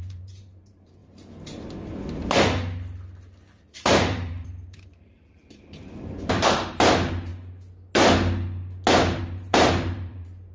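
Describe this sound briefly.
AK-pattern rifle in 7.62×39 firing a string of single shots in an indoor range, each report ringing off the walls.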